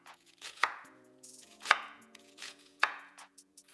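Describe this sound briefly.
Chef's knife chopping a white onion on a wooden cutting board.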